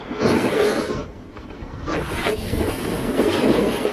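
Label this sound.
skiing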